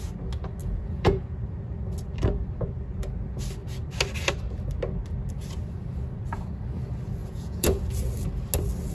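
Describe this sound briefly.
Irregular light clicks and taps of a ball of etching hard ground being dabbed and rubbed over a heated metal etching plate, over a steady low hum.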